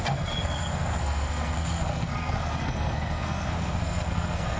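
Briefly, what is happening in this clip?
Heavy diesel engines of a Caterpillar 825H soil compactor and 627G scrapers running steadily under load as the compactor works the fill.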